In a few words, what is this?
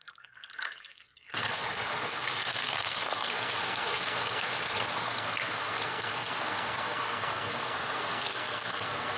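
frying oil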